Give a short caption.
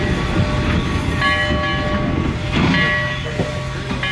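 1875 wood-burning steam locomotives standing with steam up: a steady hiss and low hum.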